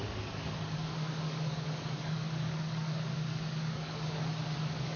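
Steady mechanical hum over a broad hiss, with a low drone that sets in about half a second in and holds.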